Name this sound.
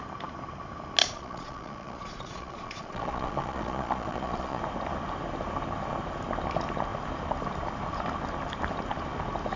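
simmering stew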